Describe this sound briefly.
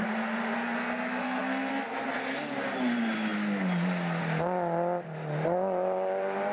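Rally car engine driven hard, revving high through the gears.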